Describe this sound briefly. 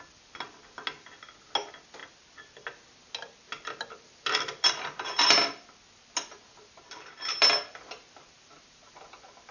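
Metal clinks, knocks and clicks of bolts and hand tools being handled while the bolts of a drill-press column riser block are started.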